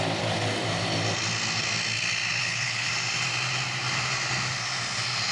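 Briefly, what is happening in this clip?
ATR 42 twin-turboprop's engines running as it taxis.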